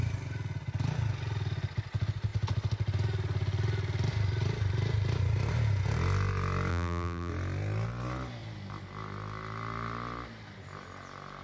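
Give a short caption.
KTM RC 200's single-cylinder engine through an RC 390 BS4 stock full-system exhaust.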